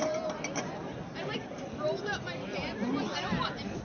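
Background chatter of several people's voices talking and calling out at once, none of it clear speech, with a few short sharp knocks or claps among it.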